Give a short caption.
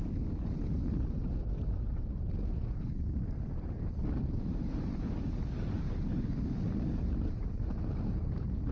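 Airflow buffeting a glider-mounted action camera's microphone in hang glider flight.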